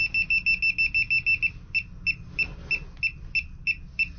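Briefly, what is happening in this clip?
DeWalt laser receiver beeping as it reads a rotary laser's beam.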